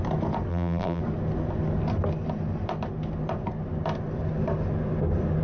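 Sharp, irregular clicks and small knocks as a 6-in-1 screwdriver, used as a nut driver, turns screws out of a Dometic toilet's plastic valve housing. A steady low hum runs underneath.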